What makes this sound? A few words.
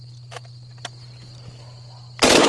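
shotgun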